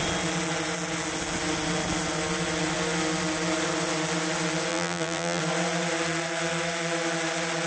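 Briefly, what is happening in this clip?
DJI S1000+ octocopter's eight electric rotors running in steady flight: a loud hum of several steady tones with a thin high whine above.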